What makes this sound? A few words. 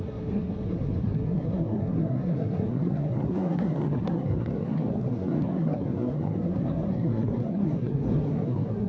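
wind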